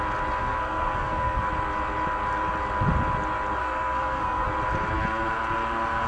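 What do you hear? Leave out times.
Pro Boat Alpha radio-controlled jet boat under way: its drive gives a steady high whine, with a few dull knocks from the hull hitting small waves.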